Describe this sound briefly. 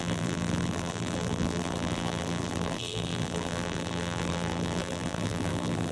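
Steady street traffic of cars and motorbikes.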